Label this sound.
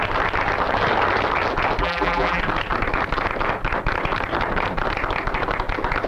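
applause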